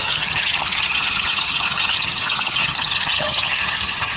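Pork tomahawk chop frying in a cast iron skillet over an open wood fire, its fat rendering with a steady sizzle full of small spitting pops.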